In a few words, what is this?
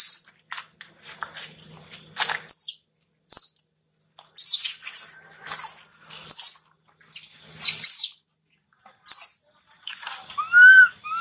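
monkey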